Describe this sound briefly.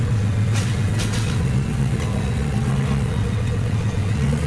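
Bugatti Veyron Grand Sport Vitesse's quad-turbocharged W16 engine idling steadily.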